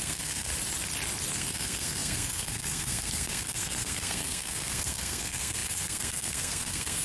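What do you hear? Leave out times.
Steady rain falling on a puddle and wet stone path: an even hiss with scattered single drops pattering.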